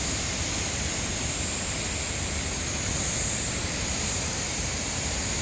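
Large waterfall: falling water rushing steadily, with a strong low rumble.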